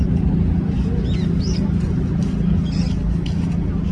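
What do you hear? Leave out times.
Brown-eared bulbul giving a scattered series of short, high squeaky calls, each a quick rising or falling sweep, made with its beak shut. Under them runs a steady low mechanical hum, louder than the calls.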